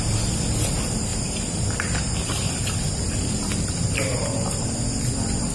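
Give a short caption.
Steady high-pitched chirring of insects over a low rumble, with scattered small clicks and a few sharper knocks from a meal eaten by hand off plastic plates.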